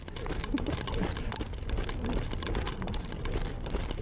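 Rustling and handling noise from a hand-held phone camera carried at a quick walk, with scattered sharp clicks, the loudest right at the start and about one and a half seconds in. A brief voice fragment comes just under a second in.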